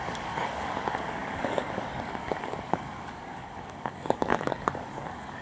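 Steady rain falling, with scattered nearby drops ticking sharply, most of them about four seconds in.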